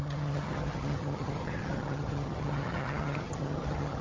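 Steady room background noise: an even hiss over a low, constant hum, with no distinct events.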